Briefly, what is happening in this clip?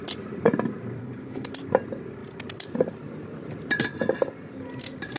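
Small kitchen knife cutting a raw potato held in the hand, giving irregular crisp slicing clicks, with cut pieces dropping onto a metal plate.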